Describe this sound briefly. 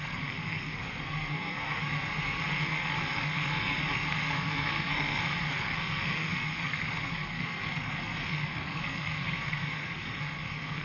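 Can-Am Renegade 800 ATV's V-twin engine running steadily at riding speed, under a rushing noise of wind and tyres.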